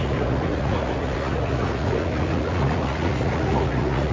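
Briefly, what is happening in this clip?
A steady low machine hum under an even rushing noise, unchanging throughout.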